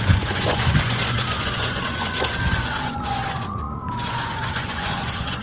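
Fire truck siren wailing, its pitch gliding slowly up and then down in long sweeps.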